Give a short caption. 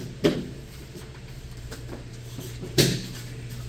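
A few scattered short thuds and knocks over a steady low hum.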